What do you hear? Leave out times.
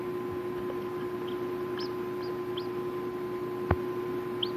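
A hatching chick peeping faintly inside a pipped chicken egg: a handful of short, high cheeps over a steady low hum.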